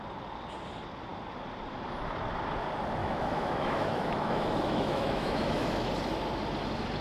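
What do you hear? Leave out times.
Heavy trucks and other traffic passing on a city street, several vehicles going by one after another with engines running.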